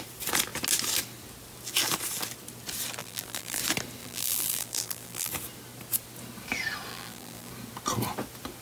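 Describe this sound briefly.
Trading cards being handled by hand: scattered light clicks, slides and rustles of card stock.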